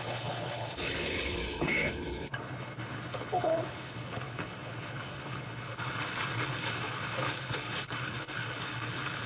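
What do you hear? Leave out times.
Lamb pieces and onions frying with a steady sizzle in an enamelled pan, stirred with a spatula.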